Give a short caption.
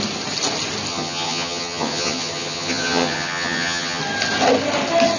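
Goat mutton pieces with green chillies and fresh mint and coriander sizzling in oil in a pan while a spatula stirs them. A steady hiss with a few short scrapes of the spatula against the pan.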